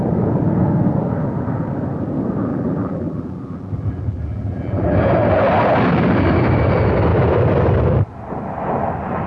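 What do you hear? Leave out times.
Thunderbirds' F-100 Super Sabre jets flying over in formation.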